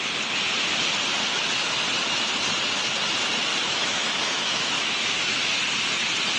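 Waterfall pouring down a sloping rock face into a pool: a steady rush of water.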